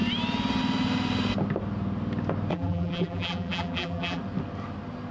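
RIDGID cordless drill running steadily under load, then stopping about one and a half seconds in. A string of sharp clicks follows, five of them in quick, even succession near the middle.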